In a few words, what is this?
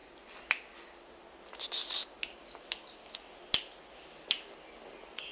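clicks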